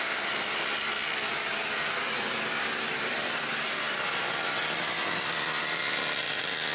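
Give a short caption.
Arc welding a steel suspension mount onto a vehicle chassis rail.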